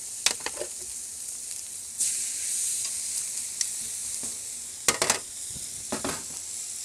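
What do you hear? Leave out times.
T-bone steaks sizzling on the hot steel plate of a Blackstone 36-inch propane griddle.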